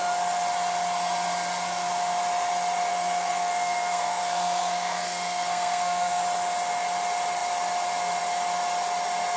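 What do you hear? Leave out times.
Handheld hair dryer running continuously: a rush of blowing air with a steady whine, the level rising and falling a little as the dryer is turned about.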